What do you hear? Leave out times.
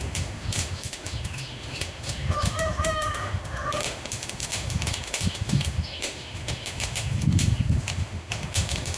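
A wood campfire crackling, with frequent sharp pops and snaps of burning logs.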